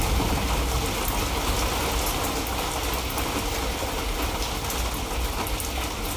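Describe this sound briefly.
Light rain falling steadily.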